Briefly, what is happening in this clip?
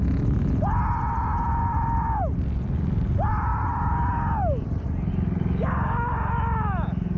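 Dirt bike engines revving hard in five repeated bursts.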